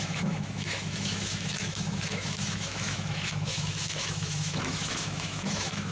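Paper sticker sheets being rummaged through and shuffled by hand: irregular soft rustles and light ticks, over a steady low hum.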